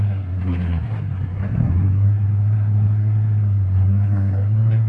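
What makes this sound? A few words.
truck engine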